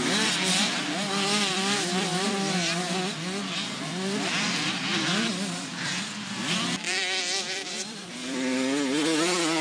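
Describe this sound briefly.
Engines of two small youth motocross bikes revving hard and backing off as they race through the dirt corners, their pitch climbing and dropping with the throttle.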